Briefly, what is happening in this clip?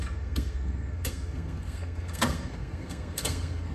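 Clicks and knocks from a cabinet and tray assembly being shifted by hand on its metal drawer slide, about five in all.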